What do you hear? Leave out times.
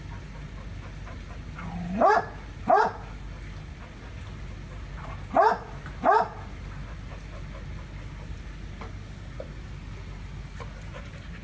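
A dog barking at a monitor lizard.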